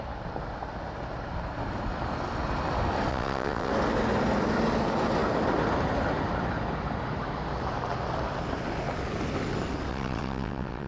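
British Army MAN SV logistics truck's diesel engine and tyres as it drives past on a gravel track: the sound grows, is loudest about four and a half seconds in as the truck passes close, then fades as it drives away.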